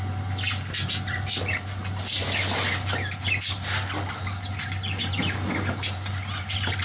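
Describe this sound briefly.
Budgerigars chirping: many short, scattered high calls and quick warbles throughout, over a steady low hum.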